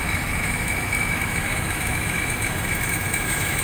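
Refrigerant vacuum pump running steadily while it evacuates the lines of a newly installed split air conditioner: a constant drone with a thin high whine over a low rumble.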